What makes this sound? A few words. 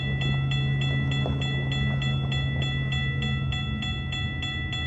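crossing bell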